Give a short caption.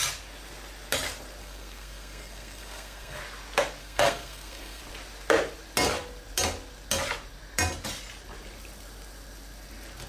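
Metal spatula scraping and knocking against a wide stainless steel pan as raw chicken pieces are mixed into a spiced masala over a steady sizzle on high heat.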